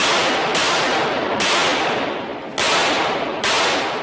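Five gunshots laid over the end card, each a sharp crack followed by a long echoing tail, spaced unevenly about a second apart. They match bullet holes appearing in the targets' head boxes.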